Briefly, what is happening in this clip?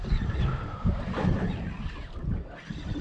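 Gusty wind buffeting the microphone, rising and falling unevenly, on an open boat at sea, with muffled voices underneath.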